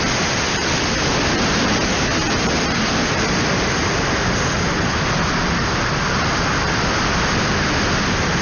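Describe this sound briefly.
Freewing T-33 electric ducted-fan model jet in flight, heard from a camera on the airframe: loud wind rush over the microphone with a thin, high fan whine.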